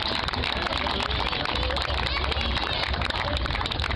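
Crowd applauding outdoors, a dense run of clapping with voices mixed in.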